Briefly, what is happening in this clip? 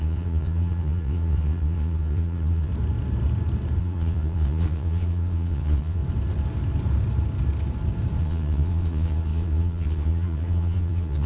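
Jet airliner cabin noise while taxiing: a steady low rumble of the engines at taxi power, heard from inside the cabin, with a faint steady whine above it.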